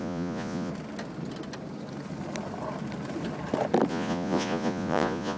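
Daihatsu Fourtrak 4x4 heard from inside the cab, driving slowly over a rough, rutted woodland track: steady low running noise with sharp knocks and rattles as the vehicle jolts over bumps. The loudest knock comes about three and a half seconds in and another a second later.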